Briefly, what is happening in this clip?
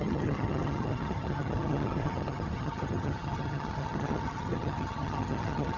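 Yamaha motorcycle engine running steadily while the bike rolls along at low speed without the throttle being worked, mixed with wind noise on the microphone.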